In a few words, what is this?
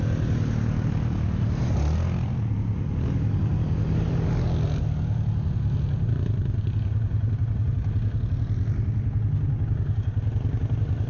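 ATV engine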